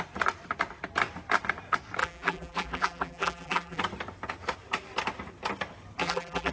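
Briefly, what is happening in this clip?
Several wooden rolling pins clacking and knocking rapidly and irregularly against a metal-topped table as a row of cooks roll out small pieces of dough.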